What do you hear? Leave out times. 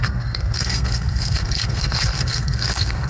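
An iron hook prying at a clump of oyster-encrusted roots.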